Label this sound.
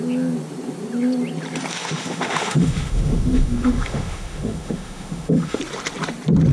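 fish splashing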